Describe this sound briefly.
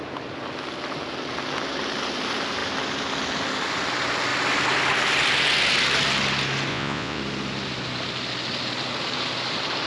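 Rushing road and wind noise from a Tesla Model Y driving on a wet, muddy dirt road: tyre noise on slush and gravel mixed with wind buffeting the microphone.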